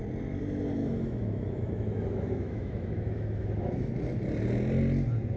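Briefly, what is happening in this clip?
Motorcycle engine running.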